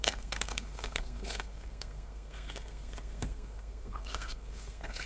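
Small clear plastic zip-lock bag of spare vape seals crinkling and rustling in the fingers, with quick light clicks, busiest in the first second and a half and then sparse.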